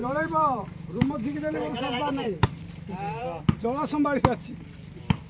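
A volleyball being struck by hand during a rally, about five sharp slaps, with players' drawn-out shouts and calls between the hits.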